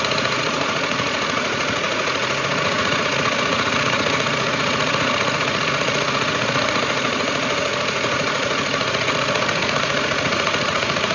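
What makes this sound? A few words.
vacuum cleaner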